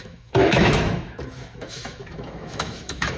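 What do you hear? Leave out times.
Handling noise from packing a cardboard box.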